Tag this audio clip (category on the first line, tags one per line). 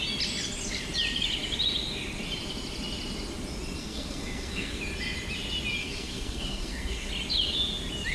Soundscapes > Nature
phenological-recording
Dendrophone
sound-installation
alice-holt-forest
weather-data
natural-soundscape
field-recording
nature
data-to-sound
raspberry-pi
artistic-intervention